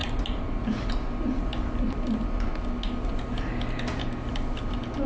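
Irregular light clicks of typing on a computer keyboard, over a steady electrical hum.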